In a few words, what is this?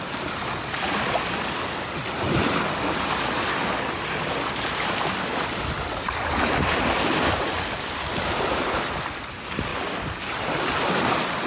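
waves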